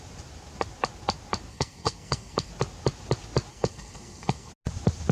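Chopping at a wooden stick with a small blade: a quick, even run of sharp knocks, about four a second, pausing briefly near the end before a few more strikes.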